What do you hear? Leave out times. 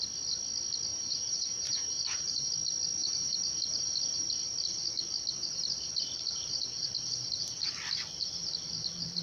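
Forest insects chirping in a steady, fast-pulsing high chorus, with a few short falling bird calls.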